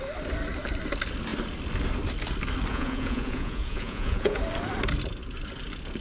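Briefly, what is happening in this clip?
Mountain bike riding down a dirt singletrack trail: tyres rolling over dirt with rattles and knocks from the bike, and wind rumbling on the microphone.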